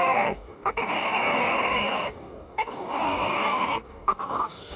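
A puppy suckling from a baby bottle, making breathy, squeaky noises in three spells of about a second each, with short pauses between.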